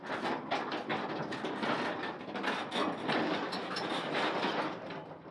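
1954 Caterpillar No. 6 crawler shovel moving on its steel tracks: a dense, continuous clanking and rattling of the track links, easing off a little near the end.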